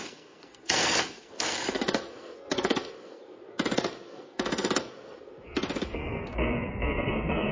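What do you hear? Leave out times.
MG-42 machine guns firing at about 1,500 rounds a minute.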